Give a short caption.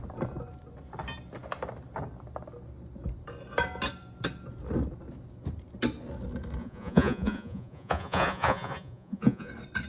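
Steel tire irons clinking, knocking and scraping against a John Deere wheel rim as a 16x6.50-8 turf tire is worked on and off the rim by hand. The metallic clanks come irregularly, some ringing briefly.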